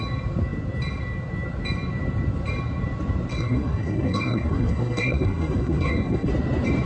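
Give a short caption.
Metra commuter train of bi-level coaches approaching and passing.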